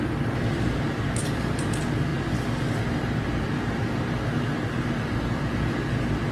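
Steady low background hum, like a fan or air conditioner running in the room, with a few faint small clicks about one and a half to two seconds in.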